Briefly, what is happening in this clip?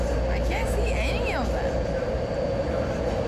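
Metro train running, heard from inside the car.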